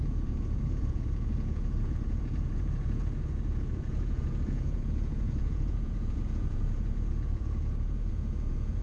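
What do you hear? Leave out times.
Tecnam light aircraft's propeller engine running steadily at low power as the plane rolls along the runway, heard from inside the cockpit as a deep, even drone.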